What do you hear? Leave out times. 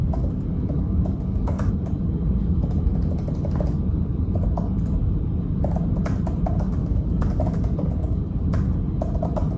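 Typing on a keyboard: irregular, soft key clicks in runs with short pauses, over a steady low background rumble.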